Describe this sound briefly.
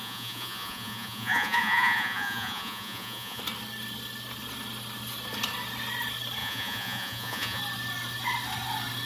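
Gamefowl rooster crowing.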